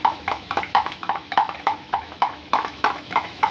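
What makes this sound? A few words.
spatula in wok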